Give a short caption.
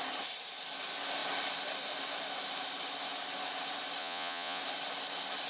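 Fire engines running at a fire scene.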